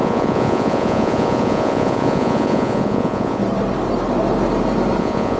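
John Deere 8130 tractor's six-cylinder diesel engine running steadily under way, heard from inside the cab, easing slightly about halfway through.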